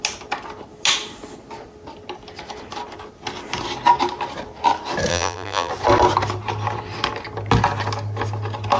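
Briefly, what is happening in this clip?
Hand-work noise: scattered clicks, scrapes and rubbing as a spring capture nut is pushed onto a sewing-machine spool pin shaft with a metal deep well socket, and the plastic top cover is handled.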